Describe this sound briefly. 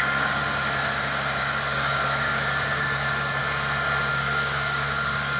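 Diesel farm tractor engine running steadily under load while it drags a tine cultivator through dry soil. It grows gradually quieter as the tractor pulls away.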